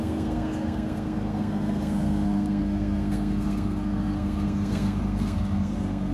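Bus engine and road noise heard from inside the passenger cabin: a steady low drone with a constant hum.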